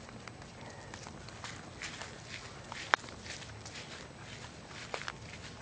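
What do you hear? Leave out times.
Footsteps on a concrete sidewalk, with a sharp click now and then that stands out above the steps: a dog-training clicker.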